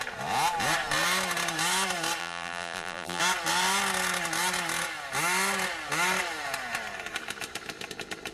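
Modified racing chainsaw engines revved in repeated short bursts, each rising and falling in pitch, then settling near the end into a fast, rattling idle: the saws being warmed up just before a chainsaw race.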